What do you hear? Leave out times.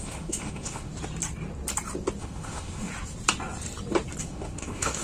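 Close-up eating sounds of rice and curry.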